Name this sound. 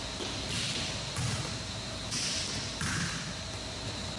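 volleyball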